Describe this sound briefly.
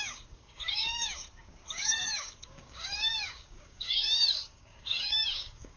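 Newborn kittens meowing, played from a smartphone's speaker.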